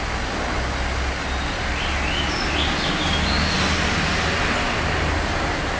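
Steady low background rumble with a few faint, short high chirps about one and a half to three and a half seconds in.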